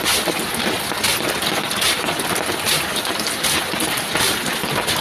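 Six sharp swishing strokes through leafy brush, a little under a second apart, as shrubs are cut back by hand. A steady hiss of rain runs underneath.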